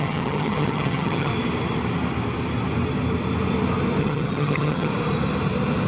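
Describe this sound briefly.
Austal 40 m catamaran ferry's MTU diesel engines running with a steady drone, the propulsion churning the water as it manoeuvres to berth.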